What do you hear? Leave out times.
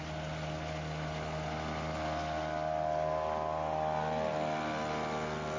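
Tohatsu 3.5 B2 single-cylinder two-stroke outboard motor pushing a small inflatable dinghy.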